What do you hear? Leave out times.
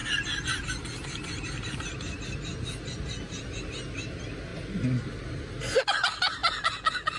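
A young man's high-pitched, wheezing laughter in quick squeaky pulses.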